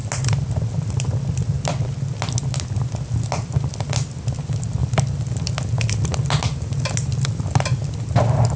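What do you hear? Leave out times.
Wood fire crackling, with irregular sharp pops and snaps, a few of them louder, over a steady low hum.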